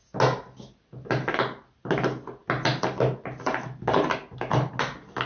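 Silicone pop-it fidget toy having its bubbles pressed one after another: a string of soft pops, about three a second.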